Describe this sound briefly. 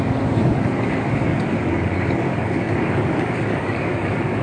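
A vehicle engine running steadily, with a few sharp knocks over it.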